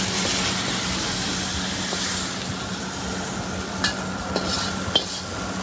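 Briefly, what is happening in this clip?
Clams in sauce sizzling in a carbon-steel wok over a gas wok burner, with a steady hum beneath.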